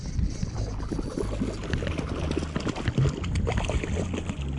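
Hooked trout thrashing and splashing at the water's surface, with strong wind rumbling on the microphone.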